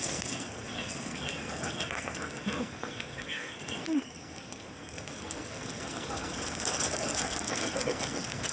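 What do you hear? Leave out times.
Collie puppies' paws scuffling and crunching on gravel as they run and play.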